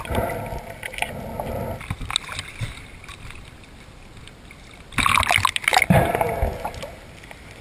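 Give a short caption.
Underwater sound picked up through a camera housing: muffled water movement and gurgling with scattered sharp clicks and knocks.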